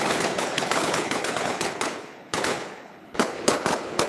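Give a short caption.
A line of rifles firing many rapid, overlapping shots, the cracks following one another almost without a break, with short lulls between strings.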